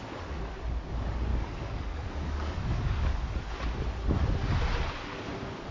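Wind buffeting the microphone in uneven gusts, with sea water rushing and washing past the hull of a sailboat under sail; the wash swells about four and a half seconds in.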